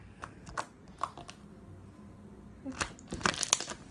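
Homemade glue-and-borax slime being poked and squished by hand, making scattered small clicks and pops, which bunch together about three seconds in.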